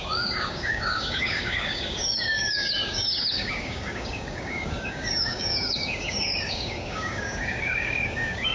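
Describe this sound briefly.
Several small songbirds singing and calling over one another, a dense run of quick chirps and short falling whistles.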